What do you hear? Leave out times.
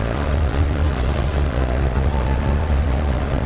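City street ambience: a steady low rumble of traffic with faint, indistinct voices of people nearby.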